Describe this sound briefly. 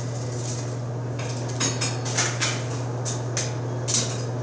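Steel bar stock being shifted about in a forge fire: irregular light metallic clinks and scrapes.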